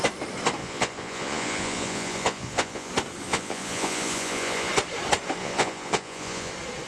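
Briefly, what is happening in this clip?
Class 319 electric multiple unit running past along the platform: a steady rumble with its wheels clacking over the rail joints in quick runs of clicks.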